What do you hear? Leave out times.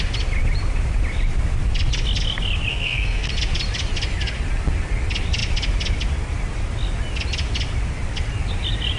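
Female white-tailed eagle whining.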